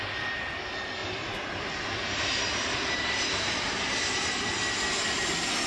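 Twin-engine jet airliner on landing approach, its turbofan engines a dense rushing noise with a thin whine. The noise grows louder as the plane comes overhead, then cuts off suddenly at the end.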